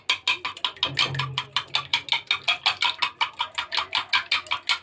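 Raw eggs being beaten by hand in a ceramic dish: a utensil clicks quickly and evenly against the dish, about six clicks a second.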